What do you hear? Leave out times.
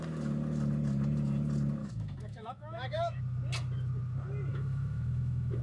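Off-road 4x4 engines running at low revs, the pitch stepping up and down as the vehicles crawl over boulders, with a few indistinct shouts.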